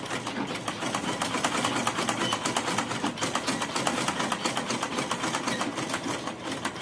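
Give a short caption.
Two Lion manual sewing machine stitching steadily, its needle and shuttle mechanism making a fast, even run of light clicks.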